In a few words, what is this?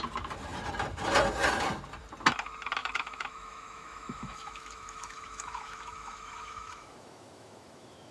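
water splash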